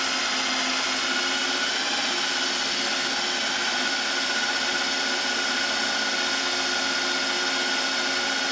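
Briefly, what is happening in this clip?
Welding arc on a steel exhaust bracket.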